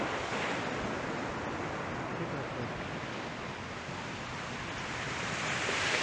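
Small ocean surf breaking and washing up a sandy beach as a steady wash of noise, swelling louder near the end as a wave comes in.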